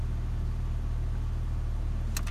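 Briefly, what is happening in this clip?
2008 Porsche 911 Turbo's twin-turbo flat-six idling steadily.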